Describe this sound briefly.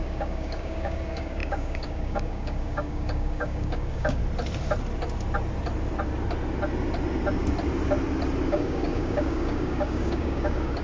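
DAF XF 460 truck's diesel engine idling.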